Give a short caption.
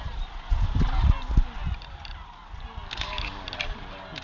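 A large flock of sandhill cranes calling, many overlapping calls throughout.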